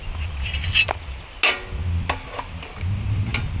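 Sheet-metal parts of a flat-pack portable gas grill clicking and clinking as the gas line is fitted into it: a few light ticks and one sharp metallic click about one and a half seconds in.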